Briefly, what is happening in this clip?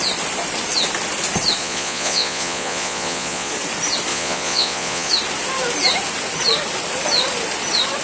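Heavy rain pouring steadily.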